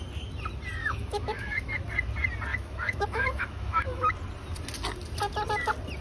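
A flock of domestic chickens clucking in quick, short calls as they crowd in to peck food from the ground.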